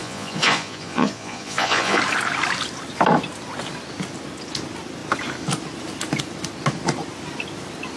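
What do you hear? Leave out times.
Scattered knocks and clicks of gear being handled in a small boat.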